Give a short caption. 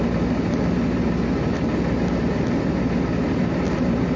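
Diesel engine idling steadily: a low, unbroken hum.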